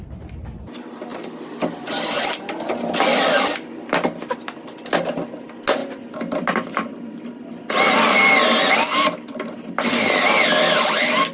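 DeWalt cordless drill boring pocket holes into a wooden board through a pocket-hole jig. It runs in four spurts, two short ones and then two of about a second and a half, the motor's pitch wavering as the bit cuts. Knocks and clicks come between the spurts.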